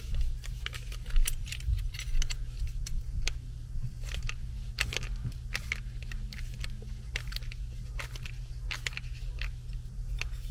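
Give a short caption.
Small metal parts clinking and rattling in the hands, a screw, a mounting plate and a hot surface igniter being fitted together. Light clicks are scattered throughout.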